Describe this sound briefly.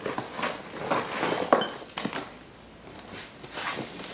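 Rummaging through boxes of odds and ends.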